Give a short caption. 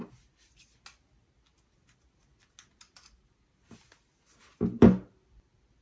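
Handling of a precision screwdriver bit case: small bits and tools clicking in and out of its slots.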